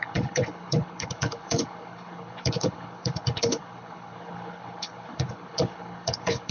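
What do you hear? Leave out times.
Typing on a Gateway laptop keyboard: quick runs of light key clicks broken by short pauses, over a faint steady hum.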